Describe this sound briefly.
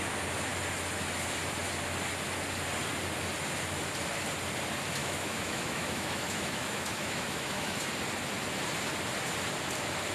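Walnut huller machinery running: conveyors carrying walnuts and their electric motors make a steady, loud, even noise with a low hum beneath it.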